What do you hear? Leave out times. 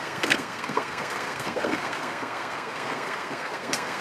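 Cloudburst downpour: heavy rain falling in a steady dense hiss, with a few sharp close ticks.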